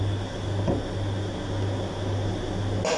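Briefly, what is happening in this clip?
Wooden spatula stirring rice and broth in a metal cooking pot, knocking and scraping against the pot's sides.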